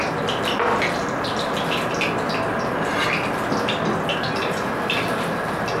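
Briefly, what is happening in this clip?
Paneer pakoras deep-frying in hot oil in a kadhai: a steady sizzle with scattered crackles as the cooked pakoras are lifted out.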